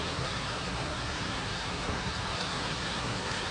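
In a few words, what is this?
wind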